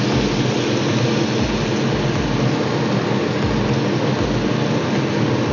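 Steady, even rushing noise from a commercial kitchen's extractor canopy and lit gas range.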